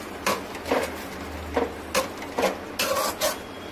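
A spatula scraping and knocking against the pan while stirring onion, tomato and ginger-garlic-mint paste frying in oil, in irregular strokes about every half second over a faint sizzle.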